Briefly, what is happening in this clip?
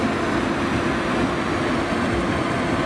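Caterpillar Challenger MT765D rubber-tracked tractor working under load: its diesel engine runs steadily while its tracks and the 4 m Farmtec rotary spading plough churning the soil behind it add a dense, even noise.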